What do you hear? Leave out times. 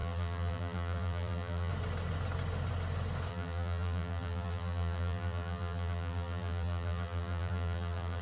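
Engine running steadily at an unchanging speed, with a strong low hum.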